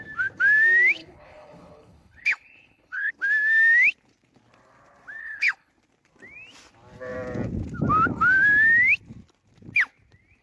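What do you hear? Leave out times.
Akkaraman sheep bleating, while a person gives a string of loud rising whistles to call the flock.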